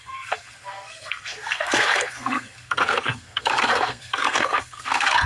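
Shallow rainwater pooled on a flat roof splashing and sloshing as it is disturbed, in several short bursts, the last with a dull thud near the end.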